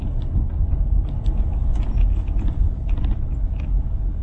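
Car driving slowly, heard from inside the cabin: a steady low rumble of engine and road noise, with scattered light clicks and ticks.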